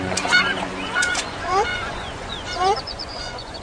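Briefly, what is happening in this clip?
Waterfowl calling.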